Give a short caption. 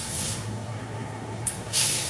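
Electric arc welding on steel plate, with a steady crackling sizzle from the arc.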